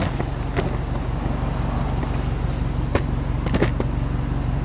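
Subaru Impreza WRX STI's turbocharged flat-four boxer engine idling steadily, heard at the tailpipe, with a few light clicks over it.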